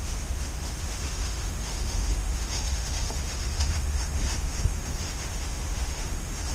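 Rubbing and scrubbing strokes of an engine bay being cleaned by hand, short hissing strokes repeating irregularly over a low steady rumble.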